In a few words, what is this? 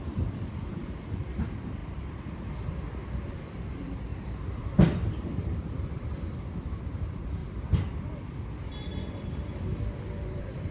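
street noise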